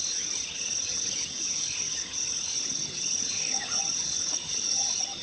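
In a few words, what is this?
animal chorus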